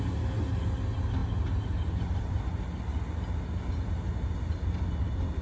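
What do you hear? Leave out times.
Hydraulic excavator's diesel engine running steadily under load while it digs and loads dirt and rock into a dump truck, with a few knocks and clanks of rock and steel.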